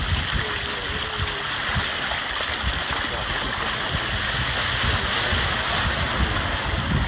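Water rushing and splashing along the hull of a sailboat under way: a steady hiss with an irregular low rumble of wind on the microphone.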